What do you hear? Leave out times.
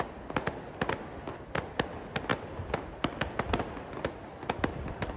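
Fireworks going off: a rapid, uneven string of sharp cracks and bangs.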